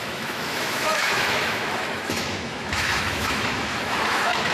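Game sounds of a hockey match in play in an arena: a scraping rush about a second in, scattered knocks, and one sharp crack just before the end, with faint voices of players and spectators.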